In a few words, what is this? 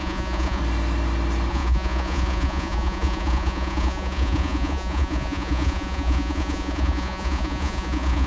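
truck engine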